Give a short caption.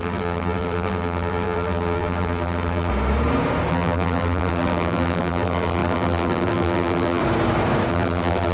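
Diamond core drilling rig running on its Cummins 6CTAA six-cylinder diesel and hydraulic drive, with a steady hum and a thin high whine.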